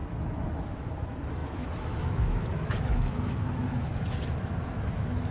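Steady low outdoor rumble of road traffic, with a few short clicks.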